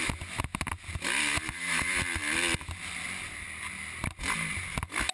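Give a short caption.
Motocross dirt bike engine revving hard, its pitch rising and falling again and again as the rider accelerates and backs off along the track. Wind buffets the helmet-mounted camera throughout.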